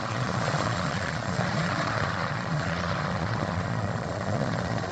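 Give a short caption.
Mil Mi-8 helicopter taxiing: its twin turboshaft engines whine steadily and the main rotor beats with a low, even throb.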